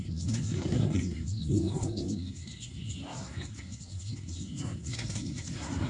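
Open savanna ambience: small birds chirping over a steady low rumble. About one and a half seconds in comes one short, low animal call.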